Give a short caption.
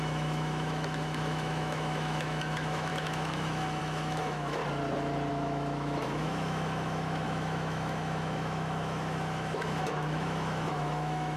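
Honda gasoline engine of a Brute Force 20-24 hydraulic log splitter running steadily. Its pitch sags briefly several times as the hydraulics take the load of a split. Wood cracks, and split pieces clatter onto the pile.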